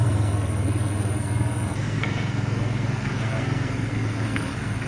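Old fire truck's engine running steadily, heard from inside the cab as an even low pulsing hum.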